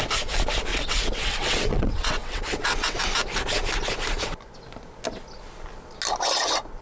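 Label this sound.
leather rubbing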